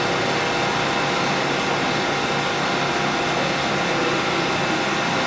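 Mazak Integrex 400-III ST CNC turning center machining a part under flood coolant: a steady hiss of coolant spray over the machine running.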